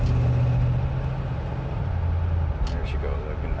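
1962 Ford Galaxie 500's engine and twin exhaust running as a low, steady drone heard inside the cabin while cruising, dropping in pitch about two seconds in.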